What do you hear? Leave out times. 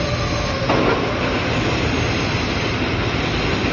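Lathe running while machining a steel stud bar for an M45 x 3.0 mm thread: a steady mechanical noise with a faint whine that slowly rises and falls, and a few sharp clicks.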